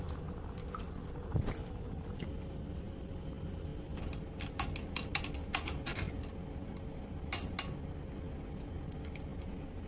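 Metal spoon clinking against a metal mesh strainer while pressing wet paper pulp to drain out the water. A few sharp clinks, most of them in a cluster around the middle.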